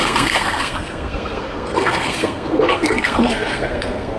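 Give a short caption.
A hooked fish splashing at the surface as it is brought to a landing net, in irregular bursts of splashing and rattling, over a steady rush of tailwater from the dam's release.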